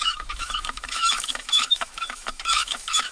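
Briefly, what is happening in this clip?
Hand-cranked electric-fence reel winding in polywire, making a rapid run of clicks with a whir as it turns.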